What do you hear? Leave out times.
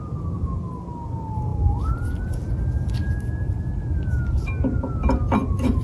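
An emergency-vehicle siren wailing.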